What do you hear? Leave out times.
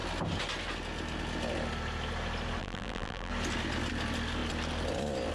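Mahindra 4010 HST compact tractor's diesel engine running as the loader tractor reverses and drives off, a steady low drone with a few knocks.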